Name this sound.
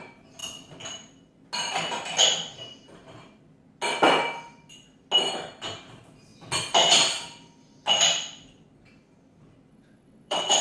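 glasses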